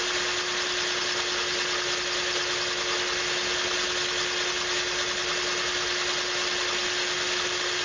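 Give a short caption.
Cordless drill running steadily with a core bit grinding a hole into a glass bottle, with water running onto the cut. The drill's motor gives a steady whine under an even grinding hiss.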